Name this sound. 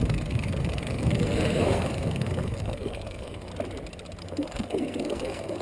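waves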